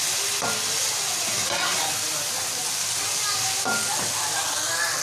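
Onion-tomato masala sizzling in oil in a metal karahi as it is fried and stirred with a slotted metal spatula. The spatula knocks sharply against the pan three times.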